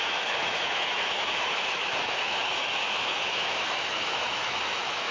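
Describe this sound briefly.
Steady rushing of a waterfall.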